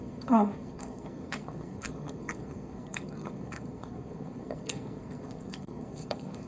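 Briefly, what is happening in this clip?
Close-miked chewing of crispy fried chicken and rice, with a scatter of small crunches and wet mouth clicks. Five short hummed "mm"s, each falling in pitch, stand out from the chewing.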